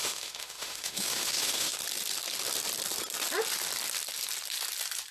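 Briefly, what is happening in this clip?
Small plastic sachets of diamond painting drills crinkling and rustling as they are handled and packed back into a plastic bag.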